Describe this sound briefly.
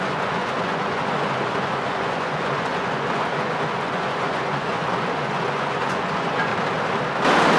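Steady rain, an even hiss with no gaps.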